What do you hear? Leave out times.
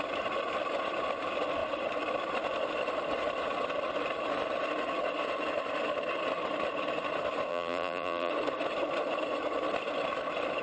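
Drift trike rolling fast down an asphalt road: a steady roar of its hard wheels on the road surface.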